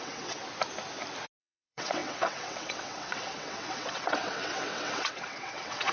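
Outdoor background hiss with scattered light clicks and ticks. The sound drops out for about half a second one and a half seconds in, one sharp click comes about five seconds in, and a short louder sound follows near the end.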